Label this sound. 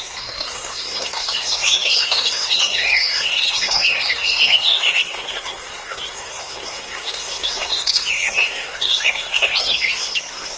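bird chicks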